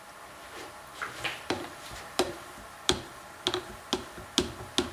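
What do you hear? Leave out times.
A spoon clinking against the side of a glass pitcher while stirring a drink.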